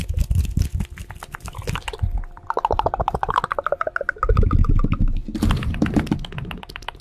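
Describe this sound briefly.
Fast close-mic ASMR triggers: rapid clicking mouth sounds and quick finger and hand sounds on and around the microphone. Two stretches of low thudding come from handling the mic.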